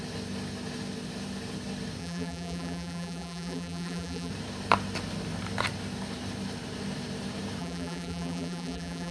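Steady background hum with two light clicks of plastic kitchenware about a second apart, a little past the middle, as a plastic spoon and small puto molds are handled.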